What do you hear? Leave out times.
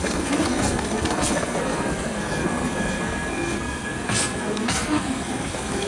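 Manchester Metrolink M5000 light-rail tram passing close by on the rails, a steady rumble of wheels with a faint high whine.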